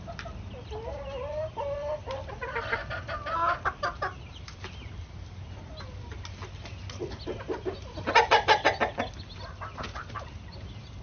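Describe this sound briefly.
A flock of chickens clucking and calling on and off.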